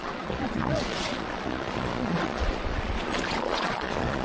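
Canoe paddling: paddle strokes dipping and pulling through the water about every second and a half, with water gurgling around the blade and hull over a steady background hiss.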